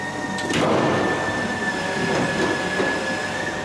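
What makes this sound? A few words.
rivet gun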